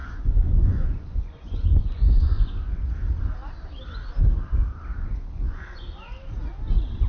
St James, Avebury, UK - 047 Avebury churchyard